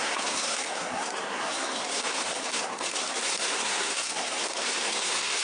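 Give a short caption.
Thin bamboo strips crackling, clicking and scraping against each other as a basket is woven by hand, an irregular run of small dry clicks over a rustle.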